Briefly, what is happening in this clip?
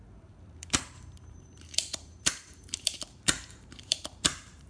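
Spring-loaded desoldering pump (solder sucker) being cocked and fired on a power MOSFET's pins.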